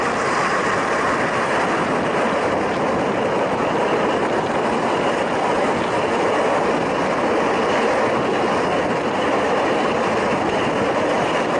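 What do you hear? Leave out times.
Zillertalbahn diesel railcar running along narrow-gauge track, a steady, even mix of wheel-on-rail noise and engine, heard from on board.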